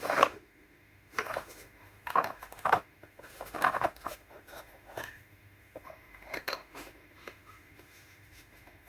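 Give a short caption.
Handling of a small wooden box of countersink drill bits: the metal latch being unclasped, the lid opening, and the steel bits with their countersink collars clinking and rattling against the wood and the white holder. It comes as a string of irregular clicks, knocks and short rattles.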